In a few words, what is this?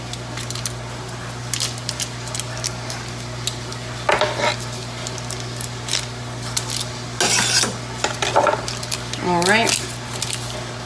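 kitchen utensils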